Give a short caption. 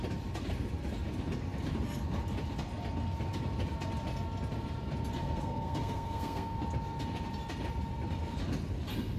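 An empty rake of freight wagons being shunted rolls past close by, its wheels rumbling and clicking over the rail joints.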